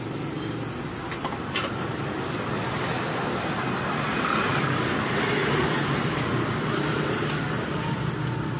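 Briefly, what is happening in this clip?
Road traffic going past: a steady wash of vehicle noise.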